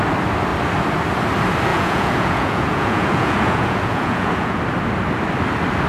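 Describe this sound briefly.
Ocean surf breaking over rocky ledges.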